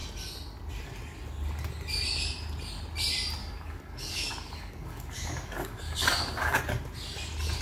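Wet squelching and tearing as the gills and innards of a large raw tuna are pulled out by hand, in a run of irregular short bursts that are loudest about two-thirds of the way in. A low steady hum runs underneath.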